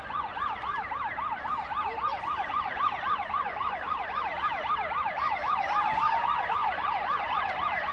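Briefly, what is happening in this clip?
Several fire engine sirens sounding together, getting louder as the engines approach.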